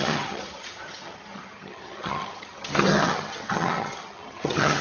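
Great Danes and other dogs playing rough on a tile floor: paws and claws clattering and thudding, with a few short barks, the loudest a little past the middle.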